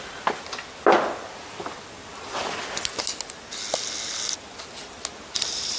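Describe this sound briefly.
Footsteps on carpet and handling noise from a handheld camera.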